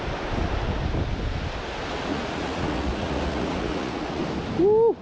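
Ocean surf washing over jetty rocks, with heavy wind buffeting the microphone. Near the end comes a brief call that rises and then falls, and the wind noise suddenly drops away.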